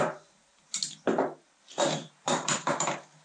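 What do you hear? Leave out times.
A run of about eight sharp knocks and clunks as metal hand tools and parts of a grinding-wheel assembly are handled and set down on a wooden workbench: locking pliers clamped on the wheel shaft, a nut and washer taken off, a ratchet wrench laid on the bench.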